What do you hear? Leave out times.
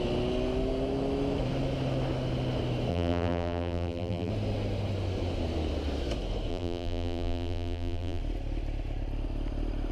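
Sport motorcycle engine running under way, its pitch rising and falling several times as it speeds up and slows, over a steady rush of wind noise.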